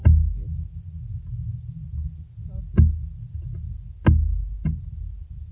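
Four sharp knocks over a steady low rumble, the loudest just after the start and another a little past the middle.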